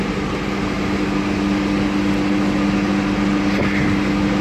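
Steady hum of ventilation fans: two unchanging low tones over an even rushing noise, with a faint tap about three and a half seconds in.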